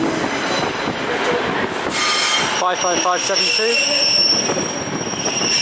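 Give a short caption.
Northern diesel multiple unit running past along the platform.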